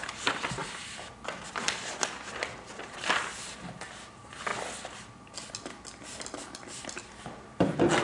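Sheets of thin rice paper and backing paper being picked up, moved and laid flat, with intermittent rustling and crinkling; the busiest handling comes near the start and again about seven and a half seconds in.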